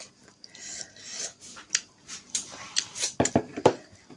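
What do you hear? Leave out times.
A person chewing and smacking while eating rice and chicken curry by hand. The sound comes as irregular short, sharp clicks and smacks.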